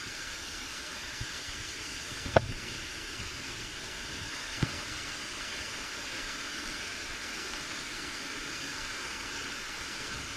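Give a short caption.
Waterfall and stream water rushing steadily, with a few single sharp knocks from the camera being handled against rock.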